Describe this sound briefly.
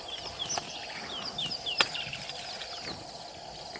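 Wild birds calling on and off throughout, in many short high chirps, over a steady background drone and a few sharp clicks.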